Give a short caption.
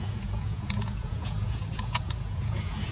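Outdoor ambience: a steady high-pitched insect drone over a low rumble, with scattered small clicks and taps.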